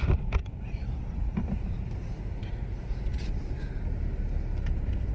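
Car driving on a city street, heard from inside the cabin: a steady low rumble of engine and road noise.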